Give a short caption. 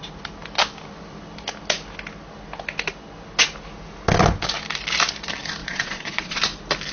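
Long acrylic fingernails tapping and clicking on a smartphone's glass and frame, in scattered single clicks and short clusters.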